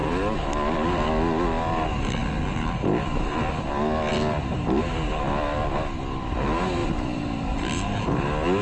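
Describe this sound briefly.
Motocross dirt bike engine revving hard.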